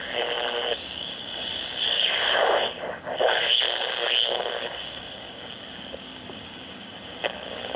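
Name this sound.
radio interference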